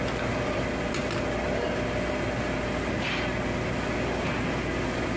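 Light metal clicks and a short clatter about three seconds in as the camshaft sprocket and timing chain are worked off a 5.7 Hemi engine block, over a steady shop hum.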